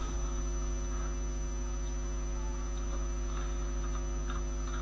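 Steady electrical mains hum with its evenly spaced overtones, plus a faint steady high whine.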